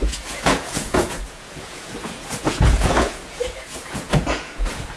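A scuffle on a mattress: irregular soft thumps and fabric rustling as pillows and stuffed animals are thrown and a person thrashes under them. The loudest thump comes about three seconds in.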